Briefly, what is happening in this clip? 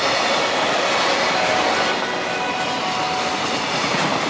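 Container wagons of a long freight train passing close at speed: a steady, loud rush of steel wheels on rail, with clickety-clack as the wheels run over rail joints.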